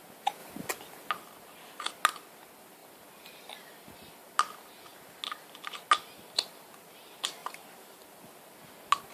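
Small purple plastic spoon clicking and tapping against a clear plastic cup as a toddler stirs and pokes it about: irregular sharp clicks, with a pause of about two seconds near the middle.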